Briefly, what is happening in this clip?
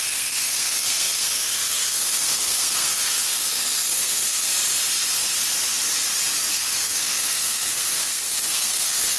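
Plasma torch of a BDL 1530 CNC plasma cutting machine cutting steel plate: a loud, steady hiss of the plasma arc.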